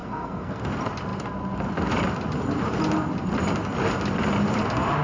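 Hong Kong double-decker electric tram running on its tracks, heard from on board: wheels rumbling on the rails with scattered clicks and rattles. It grows louder from about one and a half seconds in as the tram picks up speed.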